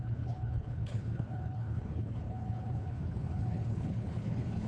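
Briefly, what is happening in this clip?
The tail of a passenger train rolls past over a level crossing.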